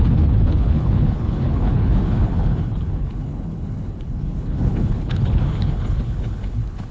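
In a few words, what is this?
wind noise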